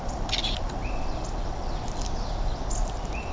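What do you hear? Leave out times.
Marsh ambience.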